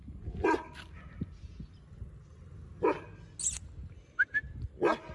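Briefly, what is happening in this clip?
Rajapalayam hound barking at a stranger.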